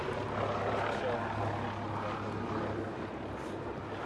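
Aircraft engine droning steadily overhead as a low, even hum, with faint voices in the background.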